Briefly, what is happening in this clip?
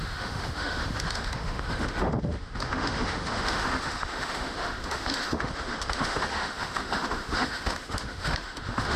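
Mountain bike riding fast down a dirt trail: steady tyre noise over dirt and stones, with many rattles and knocks from the bike, and wind rushing on the microphone.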